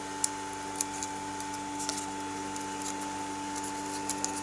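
A few short sharp ticks and faint rustles of fingers handling adhesive foam pads and their paper backing strip, over a steady low electrical hum.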